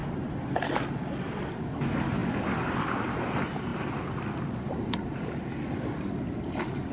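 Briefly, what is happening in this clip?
Wind buffeting the microphone over shoreline water ambience, with scattered small clicks and splashes. Under it runs a low steady drone from the passing bulk carrier.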